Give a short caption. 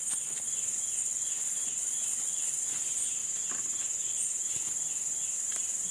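Forest insects throughout: a steady high-pitched drone with a rapid, evenly pulsing chirp beneath it. A few short knocks and thuds come from bamboo poles being handled.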